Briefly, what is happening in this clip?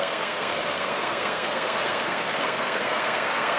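A vehicle passing.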